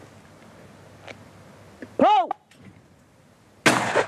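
Shouted "Pull!" about two seconds in, then a single shotgun shot at a clay target near the end, sharp and loud with a short ringing tail.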